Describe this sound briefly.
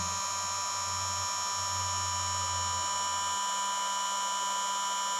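Electric heat gun running continuously.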